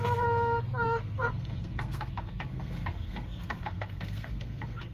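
Chickens clucking: a drawn-out call about half a second in, then a couple of shorter ones, followed by scattered light clicks and taps over a low steady rumble.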